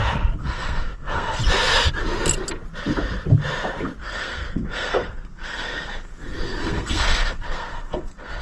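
A man breathing hard in quick, heavy breaths, about one or two a second, from the strain of fighting a large giant trevally on a rod.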